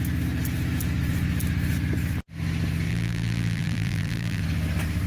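A steady low engine-like hum, running evenly, that cuts out for an instant about halfway through.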